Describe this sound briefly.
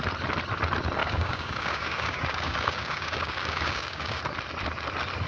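Steady rushing wind noise on the microphone of a camera riding on a moving motorcycle, over the low rumble of the bike and the road.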